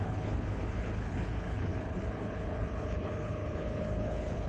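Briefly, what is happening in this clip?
Tram running along the track, heard from inside the car.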